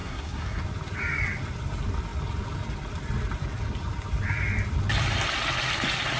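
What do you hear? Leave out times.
A crow cawing again and again.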